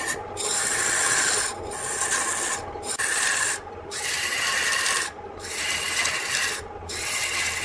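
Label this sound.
wood lathe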